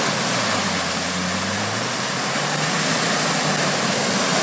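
A Land Rover Defender 90 P300's 2.0-litre turbocharged four-cylinder petrol engine working under load, its note rising and shifting, as the SUV ploughs through deep muddy water, with water and mud splashing and hissing around the wheels.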